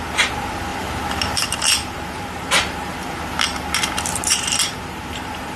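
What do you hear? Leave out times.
Metal parts of a Wilwood four-piston brake caliper clinking and tapping together as the caliper is assembled.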